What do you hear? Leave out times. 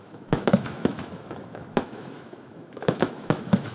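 Aerial fireworks shells bursting overhead in a steady barrage.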